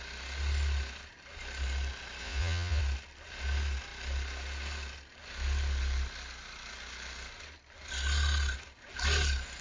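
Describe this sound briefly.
Longarm quilting machine stitching.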